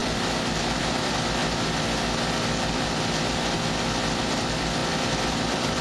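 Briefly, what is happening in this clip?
Carrier Gemini heat pump outdoor unit running, its two three-bladed condenser fans blowing air. The sound is a steady rush of air over a steady hum made up of several tones.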